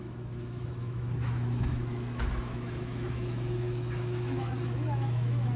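A steady low mechanical hum with a fainter steady tone above it, broken by a couple of short knocks or clicks about two seconds in.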